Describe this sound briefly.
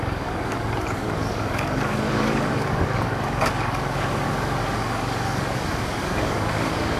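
A motorcycle running along a road.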